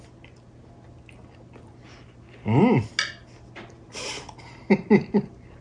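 Closed-mouth 'mmm' hums from a man chewing a mouthful of a heavily topped sweet pretzel. One longer hum that rises and falls in pitch comes about three seconds in, and three short hums come in quick succession near the end.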